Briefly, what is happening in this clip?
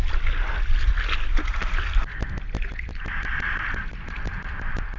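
Wind rumbling on an action-camera microphone out on choppy seawater, with water sloshing and splashing around a surfboard.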